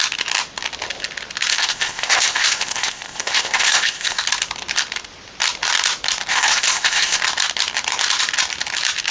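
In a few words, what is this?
puzzle cube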